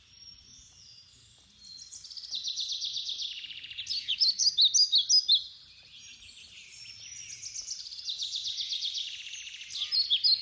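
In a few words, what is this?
birds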